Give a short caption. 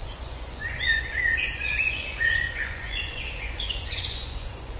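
Several songbirds singing faintly, with short chirps and trills coming one after another, over a low steady hum.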